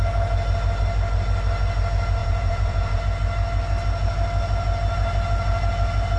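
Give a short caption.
EMD WDP4-class diesel locomotive pulling away under power.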